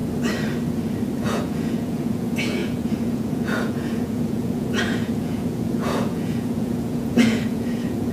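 A woman breathing with the effort of seated dumbbell shoulder presses, one soft breath about every second, over a steady low hum.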